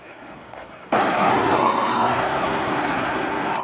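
City bus and street traffic, cutting in suddenly about a second in after a quiet start, with a thin high whine twice, near the middle and near the end.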